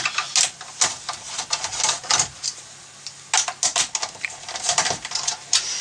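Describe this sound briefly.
Small 7/32-inch screws being backed out of a circuit board with a socket driver and handled.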